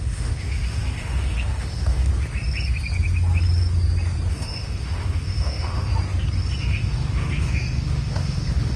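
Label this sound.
insect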